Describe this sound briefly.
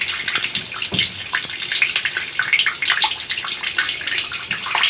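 Water steadily hissing and spattering from a leaking pipe flange joint that has been bound with rope.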